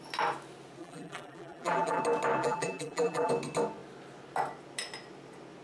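A small metal tea strainer clinking against a glass jar: one clink, then a quick run of about a dozen ringing taps over two seconds, and two more clinks near the end.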